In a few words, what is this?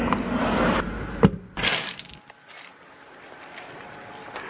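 car door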